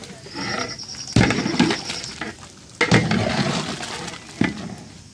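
Long metal ladle stirring a large pot of boiling dalcha: liquid churning, with four sharp clanks of the ladle against the pot, two of them loud. A high, thin trill sounds about half a second in and stops about two seconds in.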